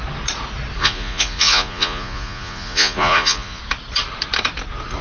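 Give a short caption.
Irregular metallic clicks and taps of a wrench on the chain adjuster lock nuts of a Suzuki V-Strom 1000's swingarm, as the nuts are snugged against the adjusters to lock the chain adjustment.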